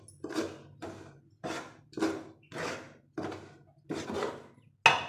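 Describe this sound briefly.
Metal spoon scraping against an aluminium pot while stirring a thick gram-flour and coconut sweet mixture.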